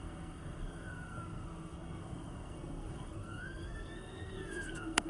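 An emergency-vehicle siren in a slow wail, its pitch falling, then rising and falling again, over the steady road and engine noise inside a moving car. Two sharp clicks near the end.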